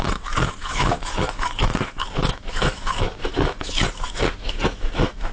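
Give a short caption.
Hard frozen ice pieces being bitten and chewed close to a clip-on microphone.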